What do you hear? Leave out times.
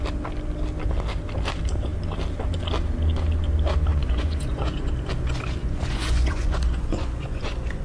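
A person chewing crunchy raw vegetables, with many short, sharp crunches at an uneven pace over the steady sound of the mouth working.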